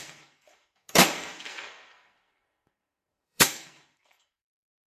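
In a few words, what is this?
rifle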